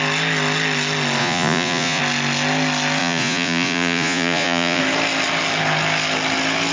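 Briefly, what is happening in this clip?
Worked Ford 351 V8 on methanol with Enderle fuel injection, in a super mini modified pulling tractor, held at high revs under full load while pulling the sled.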